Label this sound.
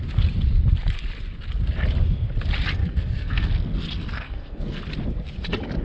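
wind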